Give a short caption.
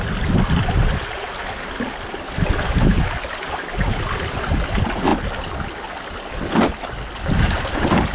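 River water rushing steadily, with wind gusting on the microphone.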